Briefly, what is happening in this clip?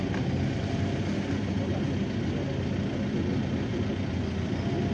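Excavator's diesel engine running steadily, with people talking in the background.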